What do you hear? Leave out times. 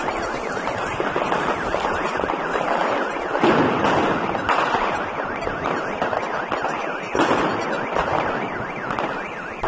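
New Year's fireworks and firecrackers going off all around.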